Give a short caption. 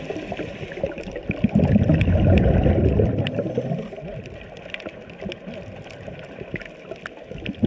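Underwater ambience on a shallow coral reef.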